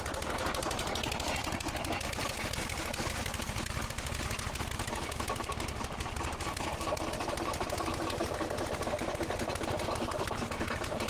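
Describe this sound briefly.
Heavy stone-working machinery running with a rapid, continuous hammering clatter over a diesel engine.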